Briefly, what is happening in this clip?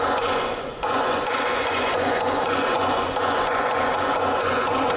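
A steel trowel scraping and knocking as it works cement paste from a plastic tray into a Vicat mould.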